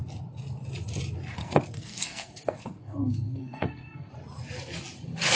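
Stiff patterned cloth rustling as it is handled, with small taps and rubs, then a loud rustle near the end as the folded length is opened out and lifted up.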